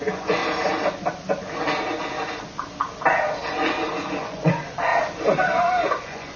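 Men laughing and hooting in short irregular bursts, heard through a television's speaker.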